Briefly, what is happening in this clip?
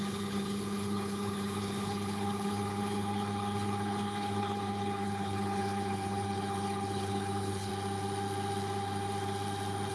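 Heavy machinery engine driving a Contant snowblower attachment on a CAT machine, a loud, steady drone with a faint high whine that slowly wavers, as the spinning auger cuts into a heavy snowbank.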